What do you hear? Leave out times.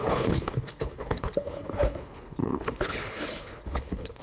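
Cardboard shipping box being opened and an inner cardboard mailing box lifted out.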